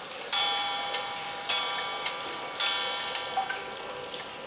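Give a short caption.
Shima vintage wall clock striking three o'clock.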